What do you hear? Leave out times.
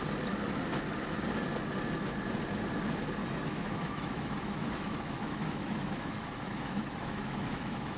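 Cessna 172's engine and propeller running at low power, heard from inside the cabin during the landing rollout, over a rumble of the wheels on the grass and gravel strip.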